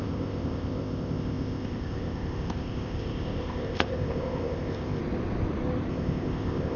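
Steady wind and road rumble from a bicycle rolling over concrete paving, with a single sharp click about halfway through.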